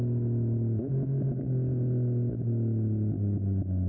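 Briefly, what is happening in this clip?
Yamaha MT-09's inline-three engine through a Yoshimura R55 slip-on exhaust, accelerating through several quick upshifts: the pitch climbs and drops back at each shift.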